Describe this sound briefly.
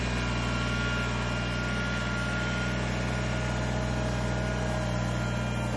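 Kubota BX2380 compact tractor's three-cylinder diesel engine running steadily while the tractor works its front-end loader, with a thin steady whine above the engine note.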